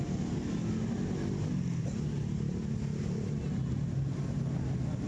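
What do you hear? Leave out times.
A steady engine hum, even and unbroken, over general street noise.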